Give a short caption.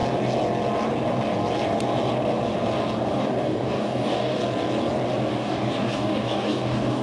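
Racing offshore powerboats' engines, a steady, even drone.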